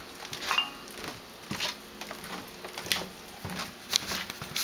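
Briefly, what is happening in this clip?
Claws and paws of a pet skunk and a Yorkshire terrier clicking and tapping on a hard floor as they trot around. The taps come irregularly, in quick clusters.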